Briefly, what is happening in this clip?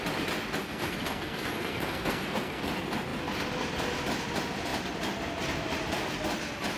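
An R142A subway train runs along the elevated track into the station, its rumble building as it comes near.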